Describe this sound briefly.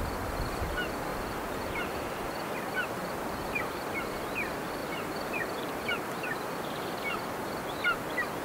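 Many short, high bird chirps scattered irregularly over a steady outdoor background hiss.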